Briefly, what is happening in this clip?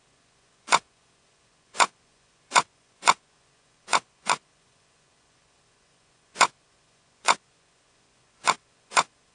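Computer mouse clicking: about ten short, sharp single clicks at uneven intervals, several coming in quick pairs, with near silence between them.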